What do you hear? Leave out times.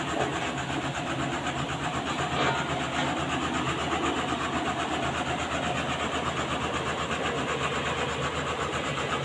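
Lonking CDM512D road roller's diesel engine running steadily at idle.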